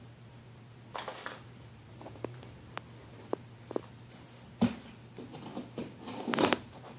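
A kitten playing with toys on a carpet: scattered light clicks, taps and rustles from the plastic toys and cardboard box, with a brief high squeak about four seconds in and a louder rustling scuffle near the end.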